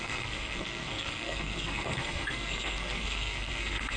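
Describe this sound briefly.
Puppies playing on a tiled floor: scattered light taps and scuffles over a steady background hiss.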